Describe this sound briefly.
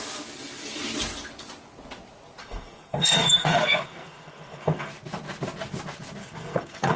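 Cast iron skillet being wiped out by hand, a cloth rubbing and scraping over the pan's surface, with several sharp knocks in between.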